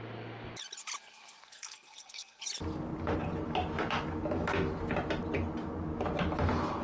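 Plastic grille of a Panasonic WhisperFit bathroom vent fan being pushed up into its ceiling housing, its spring clips and plastic squeaking and clicking many times, over a low steady hum.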